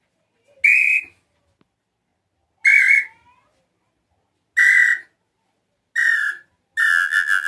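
Wooden tinamou call (pio de bojo) blown inside cupped hands to imitate the tataupa tinamou (inhambu-chintã, 'nambu pé roxo'); the hands muffle the call to reach a deeper tone. Four separate whistled notes come about two seconds apart, each a little lower than the last, then near the end a quick run of notes falls in pitch.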